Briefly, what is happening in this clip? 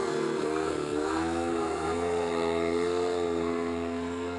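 Engine and propeller of a radio-controlled Yak model aerobatic plane in flight overhead, its pitch rising and falling over and over with throttle and manoeuvres.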